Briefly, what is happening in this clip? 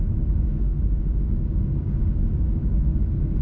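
Steady low rumble inside the cabin of a Boeing 737-800 slowing on the runway after touchdown: its CFM56 jet engines running and the landing gear rolling on the runway surface.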